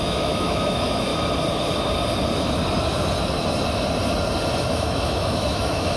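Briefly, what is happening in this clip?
Two F-35 fighters' F135 turbofan engines running on the ground, a loud steady jet whine with several high tones over a deep rumble.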